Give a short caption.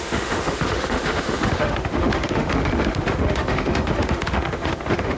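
Mercury 115 outboard running at speed and pushing an aluminium bass boat, with wind buffeting and rushing water throughout.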